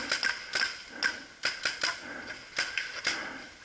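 Paintball marker firing: a quick string of sharp shots at first, then single shots about half a second apart, growing fainter toward the end.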